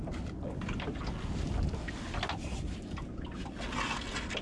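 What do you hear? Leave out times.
Wind rumbling on the microphone aboard a small fishing boat, with scattered light knocks and rustles as a coil of rope is handled.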